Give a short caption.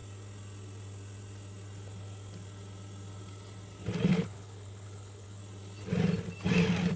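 Industrial sewing machine's electric motor humming steadily at idle.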